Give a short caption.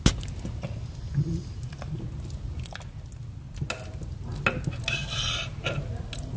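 Metal spoon stirring a thick oxtail stew in a slow cooker's crock.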